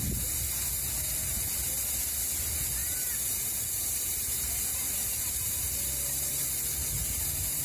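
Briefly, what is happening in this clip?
TechnoAlpin snow lance making snow, its nozzles spraying water mixed with compressed air in a steady, high hiss.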